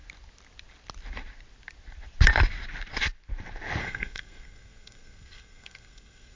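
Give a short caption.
Close handling noise from a compound bow and camouflage clothing right at the microphone.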